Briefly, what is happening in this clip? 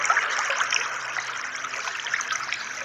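Pool fountain jets arcing up and splashing back into the water: a steady dense rush of splashing, with a faint low hum underneath.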